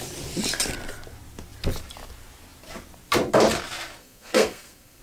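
Cardboard microphone boxes being handled and set down on a table: soft rustling, then two solid thunks about a second apart, a little past halfway.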